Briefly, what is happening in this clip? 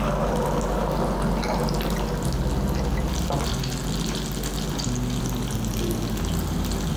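Batter-coated suzhiyam (sweet tapioca-filled dumplings) deep-frying in hot oil: a steady crackling sizzle with many scattered small pops.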